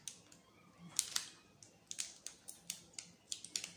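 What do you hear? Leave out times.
Thin plastic protective film being peeled off a new smartphone's screen, giving scattered small crackles and clicks along with plastic handling.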